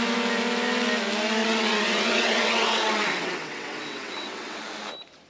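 DJI Air 2S drone's propellers whining steadily in a low hover. About three seconds in, the pitch drops as it sets down, and the motors stop about five seconds in.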